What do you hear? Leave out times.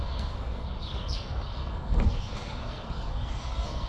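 Small birds chirping repeatedly in short, quick falling notes, over a steady low rumble.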